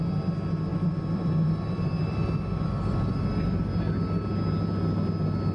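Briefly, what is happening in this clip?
Light helicopter's engine and rotor running steadily, heard from inside the cockpit: a loud, even low drone with thin steady whines above it.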